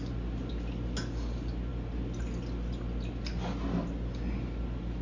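Soft drips and small splashes of water as cooked chiles are lifted out of their cooking liquid in a pot, with a few short, sharp ticks of dripping over a low, steady hum.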